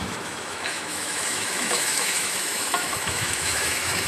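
Chopped onions, green chillies and ginger-garlic paste sizzling in hot oil on a tawa, growing a little louder about a second in, with a spatula stirring and scraping them through with a few light taps.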